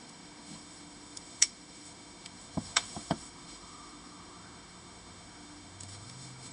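Handling noise from a soldering iron's rubber power cord and plastic two-pin plug being turned over in the hands: a sharp click about one and a half seconds in and a quick run of three light knocks near three seconds in, over a faint steady hum.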